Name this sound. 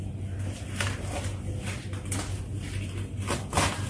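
cling film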